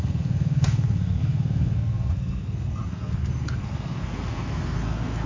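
Low rumble of a vehicle engine running, swelling about half a second in and easing off, with a single sharp click about half a second in.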